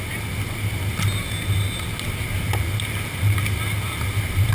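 Wind buffeting an action camera's microphone: a low rumble that rises and falls, with a few faint sharp clicks.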